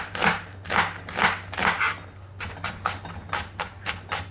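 Chef's knife slicing a red onion on a plastic chopping board: sharp knife strikes about two a second for the first two seconds, then after a brief pause quicker, softer strokes about three a second.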